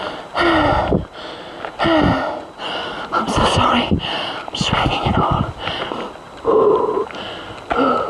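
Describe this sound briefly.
A person breathing hard from climbing uphill under a heavy load.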